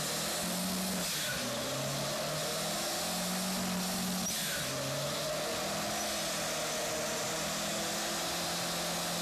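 A small 4x4's engine is held at high revs during a burnout, with the wheels spinning against the pavement. The engine note steps up and down between high-rev levels over a steady hiss.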